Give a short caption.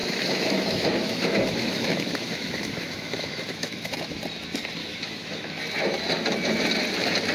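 Crawler bulldozer at work: a diesel engine running under a dense metallic clatter and grinding from its steel tracks.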